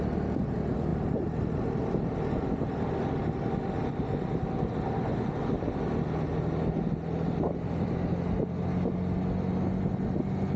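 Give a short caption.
Honda scooter engine running under way, its note rising and falling with speed, over a steady rushing noise of wind and road.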